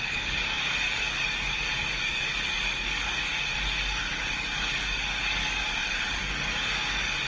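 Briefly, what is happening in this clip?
Enduro motorcycle engine running at a steady pace under way, heard from the rider's helmet camera.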